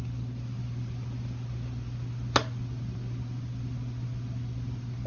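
A clear vinyl zippered pouch being handled, giving one sharp click about two and a half seconds in and a short squeak near the end, over a steady low hum.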